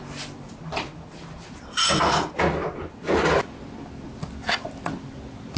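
Tableware being handled and cleared from a wooden table: three short, loud scraping and clattering noises, the last about a second after the first, then several sharp, thin clicks near the end.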